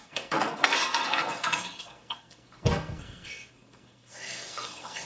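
Dishes and cutlery clattering as a kitchen cabinet and counter are rummaged through, with one loud knock about two and a half seconds in. A short rush of running tap water follows about four seconds in.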